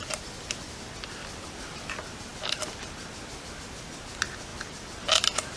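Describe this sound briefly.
Trigger-pump oil can being worked in short strokes, each a brief squirt with a creak. There are a few faint strokes.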